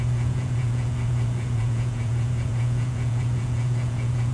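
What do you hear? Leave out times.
A steady low hum with a faint hiss above it.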